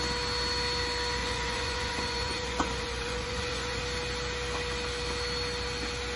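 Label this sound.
vacuum cleaner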